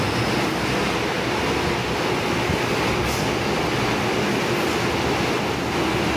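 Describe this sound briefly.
MTR M-train electric multiple unit pulling into a station and running past close by along the platform.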